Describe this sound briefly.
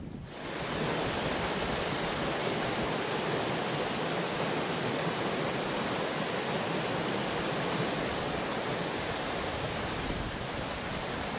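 Steady rush of a mountain stream running over rocks and small cascades.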